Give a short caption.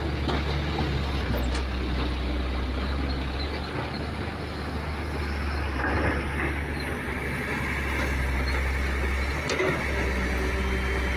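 Kobelco SK200 hydraulic excavator's diesel engine running steadily under working load while it digs and swings.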